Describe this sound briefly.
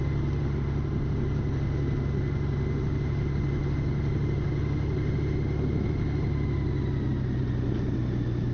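Large motorcycle's engine running steadily under way, heard from on the bike with road noise.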